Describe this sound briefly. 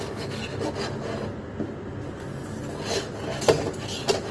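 Self-adhesive LED strip being pressed onto the edge of a wooden shelf while its backing paper is peeled off: rubbing and rustling in two spells.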